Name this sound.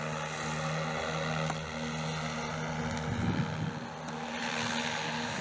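paramotor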